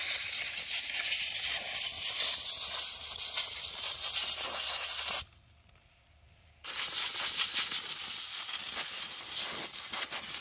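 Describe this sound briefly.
Compressed air from an air compressor's blow gun hissing loudly, blowing soil off freshly dug ginger.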